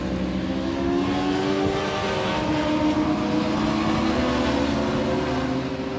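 Engines of vehicles lapping a race circuit, running hard, their note sliding slowly up and down. It starts abruptly and eases off slightly near the end.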